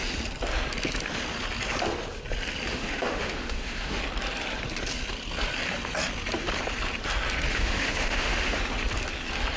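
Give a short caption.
Specialized Stumpjumper mountain bike riding fast down a dirt trail: wind rumbling over the camera microphone, tyres rolling over dirt and leaf litter, and scattered knocks and rattles from the bike over bumps.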